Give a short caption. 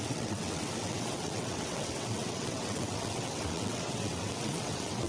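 Rushing water, a loud steady rush with no breaks.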